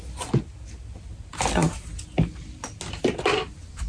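Short rustles and knocks of objects being moved and handled, several separate ones in a row, over a low room hum.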